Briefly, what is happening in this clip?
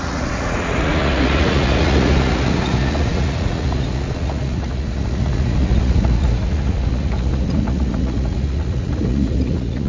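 Jeep Wrangler driving past on a snow-covered road. Tyre hiss and engine rumble swell as it passes close, and a low rumble carries on as it drives away.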